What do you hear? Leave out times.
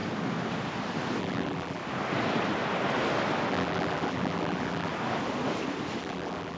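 Strong wind buffeting the microphone over water rushing and splashing along a sailboat's hull as it sails through chop.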